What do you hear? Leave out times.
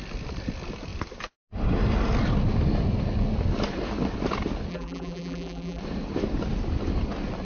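Electric mountain bike ridden along a dirt singletrack: wind buffeting the microphone, tyres rolling over dry ground and leaves, and scattered knocks and rattles as the bike goes over bumps.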